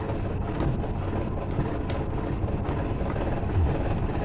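Steady background noise, with faint rustles and clicks from electrical wires and a plastic lamp holder being handled.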